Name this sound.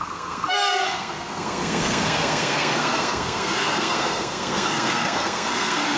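train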